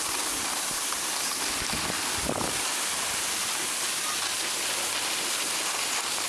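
Steady scraping hiss of a snowboard sliding over groomed snow, with a brief thump about two seconds in.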